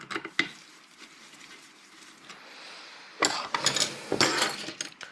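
Screwdriver and the metal chassis parts of a bench power supply clicking and rattling as alignment screws are fitted: a few sharp clicks near the start, then a louder run of knocks and rattles from just under three and a half seconds in.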